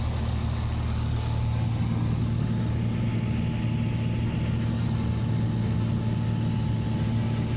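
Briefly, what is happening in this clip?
Light aircraft's propeller engine running steadily with a constant low drone.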